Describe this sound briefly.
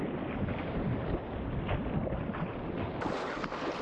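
Whitewater rapids rushing around a canoe, heard close from a bow-mounted camera.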